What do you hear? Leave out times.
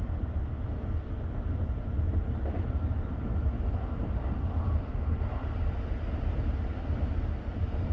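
Running sound inside a Keikyu New 1000 series (Siemens-inverter set 1025F) train car at speed: a steady, loud low rumble of wheels and running gear, with faint steady tones above it.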